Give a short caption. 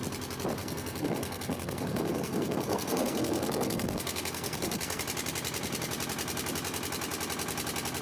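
Wooden boat's diesel engine running steadily with a rapid, even knocking beat.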